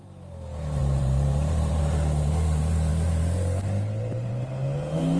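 Ferrari 458 Italia's V8 engine at low revs as the car pulls away and drives off, running steadily. Near the end the engine note climbs as it accelerates.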